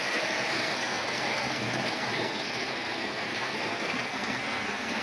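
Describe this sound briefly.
Model train running on the layout's track: a steady, continuous rattle of wheels on the rails and motor noise, with no breaks.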